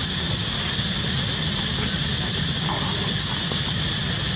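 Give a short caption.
Cicada chorus.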